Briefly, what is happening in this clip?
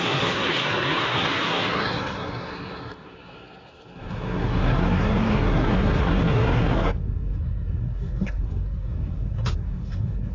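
Rimac Nevera electric hypercar running at high speed down the runway.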